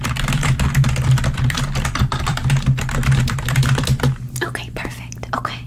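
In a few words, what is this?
keyboard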